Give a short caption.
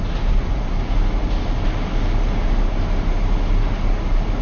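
Steady low vehicle rumble.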